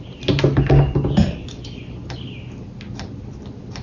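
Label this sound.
gun parts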